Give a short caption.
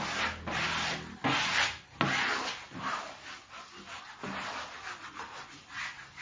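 A wallpaper smoothing brush swept over freshly hung wallpaper in repeated, irregular strokes, pressing it flat against the wall.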